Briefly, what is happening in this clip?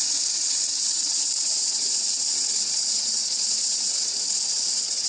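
Towerpro MG996R servo, converted to continuous rotation, running on its own with a steady high hiss from its motor and gear train.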